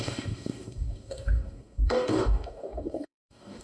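Hot pasta water and spaghetti poured from a pot into a plastic colander in a sink, water rushing and draining. A few louder thumps come around two seconds in, and the sound cuts off abruptly just after three seconds.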